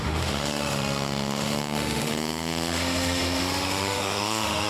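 Four-cylinder demolition derby car engine revving hard and held high, its pitch slowly climbing, then falling away shortly before the end, over the low rumble of other derby engines running.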